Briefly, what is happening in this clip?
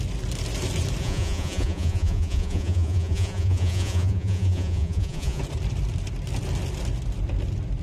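Car interior while driving on a rain-soaked road: a steady low rumble of engine and tyres under the hiss of wet tarmac and rain on the car, with repeated swishes that come and go, as the windscreen wipers sweep.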